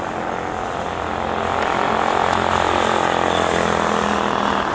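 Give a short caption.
Street traffic: a motor vehicle passing close.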